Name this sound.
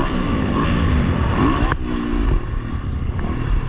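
dirt bike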